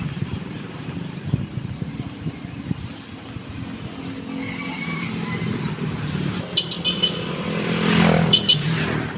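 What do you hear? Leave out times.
Road traffic: cars and motorcycles passing close by one after another, each pass swelling and fading, with engine hum in between.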